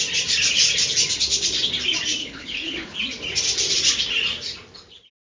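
A flock of budgerigars chattering: a dense run of rapid chirps and warbles that cuts off suddenly about five seconds in.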